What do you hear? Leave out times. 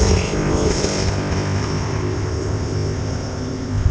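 Road traffic: a steady low engine drone.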